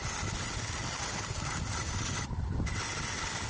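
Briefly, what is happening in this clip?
Wood lathe running while a tool or abrasive hisses against the spinning wood.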